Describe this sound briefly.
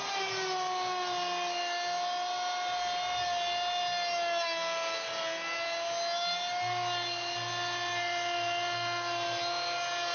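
Router running in a benchtop router table with a steady high whine while oak pieces are fed across the bit.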